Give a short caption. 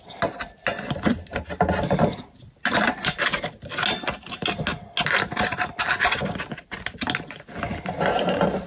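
Hard plastic wheel fairing scraping, rubbing and clicking against a metal landing-gear leg as it is worked into place by hand.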